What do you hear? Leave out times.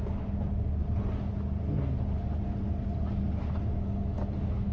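Boat engine idling, a steady low hum that holds even throughout, with a few faint sharp clicks over it.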